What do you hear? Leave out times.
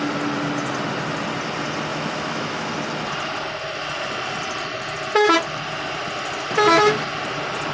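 Steady engine and road drone of a bus at highway speed, heard from inside the driver's cab.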